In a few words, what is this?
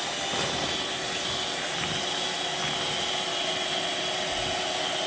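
hand mixer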